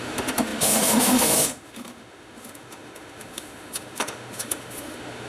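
Pneumatic air hammer with a flat chisel bit rattling against a laptop motherboard for about a second, chipping the ICs off the board. Scattered light clicks and taps follow.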